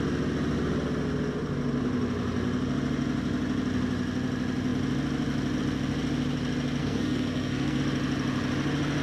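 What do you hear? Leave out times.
Toyota LandCruiser 76's V8 turbo-diesel engine running steadily under load while driving a 4WD track.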